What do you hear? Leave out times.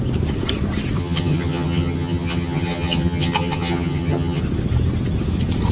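Small, scattered sharp clicks of snail shells knocking together as they are handled and picked through, over a steady low rumble.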